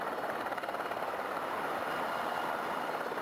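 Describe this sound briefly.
Two UH-60 Black Hawk helicopters running low and close overhead.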